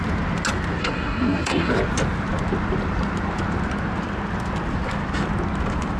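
Steady low outdoor rumble with a faint hum, with a couple of sharp knocks about a half and one and a half seconds in.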